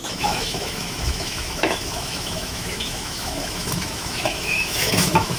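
Potatoes and tomato pieces frying in a wok, a steady sizzle with a few short taps and scrapes of the spatula against the pan around two seconds and five seconds in.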